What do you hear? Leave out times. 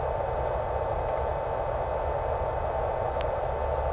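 Steady rushing noise with a thin, constant whine: the in-flight sound of an electric RC plane's motor, propeller and airflow, heard through the hiss of an analog FPV video link.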